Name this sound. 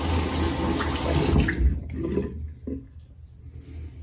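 water tap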